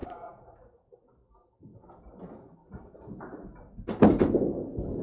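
Candlepin bowling lane sounds: wooden knocks and clatter from the ball and pins, with a loud heavy thud about four seconds in.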